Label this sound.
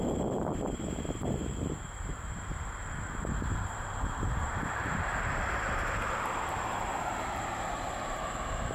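crickets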